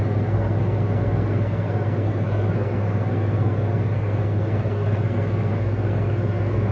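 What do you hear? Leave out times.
Steady low mechanical hum, unchanging throughout, that cuts in and cuts off abruptly.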